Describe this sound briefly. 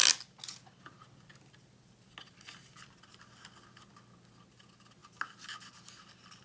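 Hands pressing a wireless charger unit into a small wooden case, taped down with double-sided tape: scratchy rubbing and sharp clicks of plastic against wood.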